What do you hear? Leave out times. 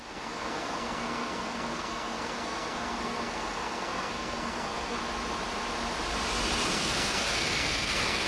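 N700A Shinkansen train passing at high speed, about 260 km/h.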